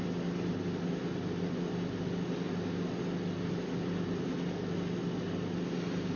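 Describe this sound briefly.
Steady mechanical hum of a running appliance motor or fan.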